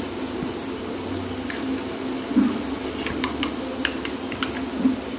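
Spoon stirring turmeric into mustard-seed water in a small glass bowl, with light clinks of the spoon against the glass, over the steady sizzle of okra frying in the pan. One sharper clink comes right at the start, and the fainter ticks begin about halfway through.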